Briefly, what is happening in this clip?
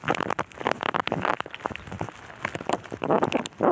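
Rain falling steadily on a wet road, with many sharp drop hits close by.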